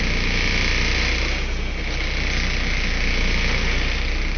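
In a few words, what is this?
bus engine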